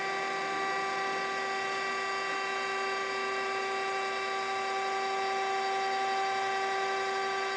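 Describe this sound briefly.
K.O. Lee 6 x 18 hydraulic surface grinder running with its hydraulics switched on: the hydraulic pump and spindle motor make a steady, even whine, with no knocks or clunks.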